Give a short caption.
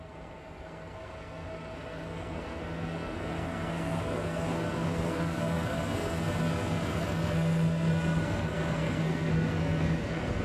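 Freight train passing.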